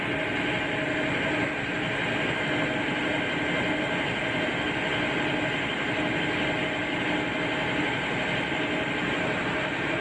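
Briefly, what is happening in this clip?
Large marine diesel engines running steadily in a ship's engine room.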